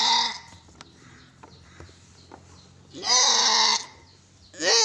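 A goat bleating loudly during a hand-assisted kidding: one call ends just after the start, a second comes about three seconds in, and a third begins near the end.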